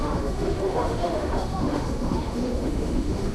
Bosco, Perugia, Italien - relais s. clemente
relais s. clemente
Perugia PG, Italy, 15 July 2015